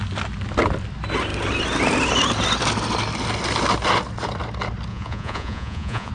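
Redcat Camo TT Pro RC truck's electric motor whining up in pitch as it accelerates away over wet gravel and grass, with a rush of tyre noise lasting about three seconds, after a single knock about a second in. Light footsteps crunch on gravel before and after.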